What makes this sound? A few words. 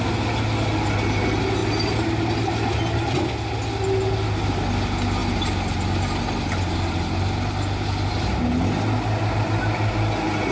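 diesel engine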